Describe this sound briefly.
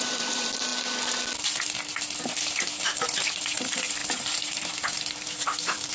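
Duck eggs frying in hot oil in a nonstick pan.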